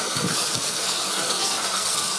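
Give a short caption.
Pressure washer spraying a jet of water onto an old tree stump: a steady hiss of spray with the even hum of the washer's pump underneath, and a few brief clicks.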